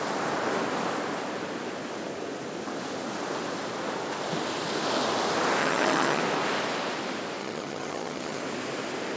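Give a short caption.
Gulf of Mexico surf washing onto the beach.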